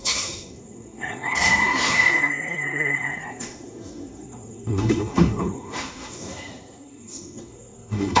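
A rooster crowing once, one drawn-out call of about two seconds beginning just over a second in. A few sharp knocks and clicks come before and after it.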